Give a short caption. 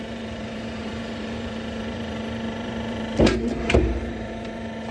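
Metal fence panel roll forming machine running with a steady hum while its flying-cut die cuts the formed steel profile.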